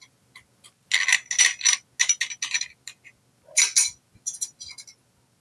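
Light metallic clicks and rattles of aluminium extrusion profiles being fitted together on a blind-joint connector, with a small screwdriver working its screws. A run of ticks starts about half a second in and lasts about two seconds, then two shorter groups follow near the end.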